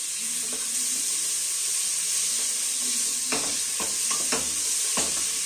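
Chopped sweet peppers and tomato sizzling in hot oil in a stainless steel pot as they are stirred with a wooden spoon. Several sharp knocks of the spoon against the pot come in the second half.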